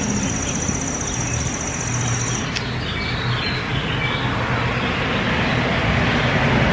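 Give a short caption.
Outdoor ambience: a steady low rumble of distant road traffic.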